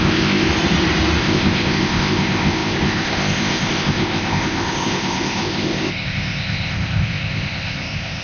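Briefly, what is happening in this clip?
Small business jets' turbofan engines running at an airfield, a loud steady drone with a low hum.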